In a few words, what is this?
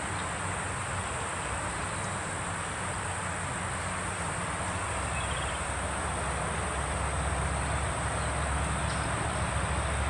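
insects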